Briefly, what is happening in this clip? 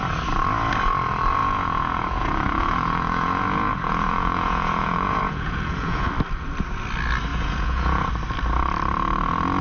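Kawasaki KX250F motocross bike's four-stroke single-cylinder engine running hard, its revs rising and falling repeatedly as the throttle opens and closes.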